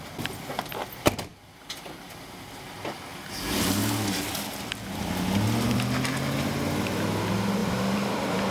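A sharp knock about a second in, then a car engine revs and accelerates away from about three and a half seconds in, its pitch rising slightly.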